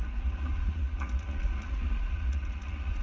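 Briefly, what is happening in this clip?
A vehicle's engine running as it drives along a dirt track, with a heavy, steady low rumble of engine and ride on the camera.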